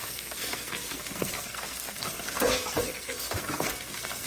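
Ground beef, corned beef and sliced hot dogs frying in a pot with a faint sizzle, while a wooden spoon stirs and scrapes through them, knocking against the pot several times.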